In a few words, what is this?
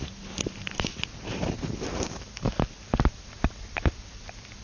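pet animal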